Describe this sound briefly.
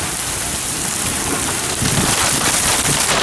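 Thunderstorm.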